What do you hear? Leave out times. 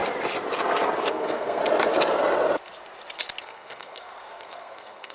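Steel trowel scraping and clicking against wet cement mortar and wood as mortar is spread and smoothed: a run of short scrapes and taps.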